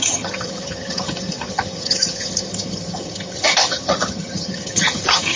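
Cubed potatoes frying in hot oil in a kadai, just after going in: a soft sizzle with scattered small crackles and pops, and two sharper pops in the second half.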